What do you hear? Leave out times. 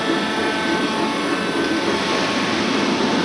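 Worm screen centrifuge running at speed on its test run, driven by an electric motor through V-belts.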